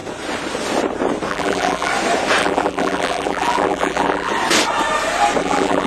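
Storm wind buffeting the phone microphone, with rain and people's raised voices through it. Two brief hissing bursts come about two and four and a half seconds in.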